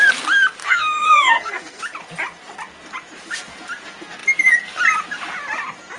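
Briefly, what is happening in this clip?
Litter of 19-day-old Staffordshire Bull Terrier puppies whimpering and squeaking.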